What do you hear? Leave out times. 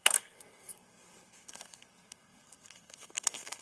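Small metal screws and a screwdriver clicking and scraping against the plastic back panel of a Synology DS215j NAS as the screws are tried in the rear screw holes: scattered sharp clicks, some in quick pairs.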